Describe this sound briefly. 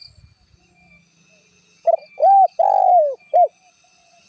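Spotted dove (tekukur) cooing.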